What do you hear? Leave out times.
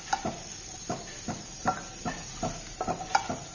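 Hot ghee crackling with frequent small, irregular pops while fried cashews and raisins are scooped out of the pan with a silicone spatula, over a faint steady sizzle.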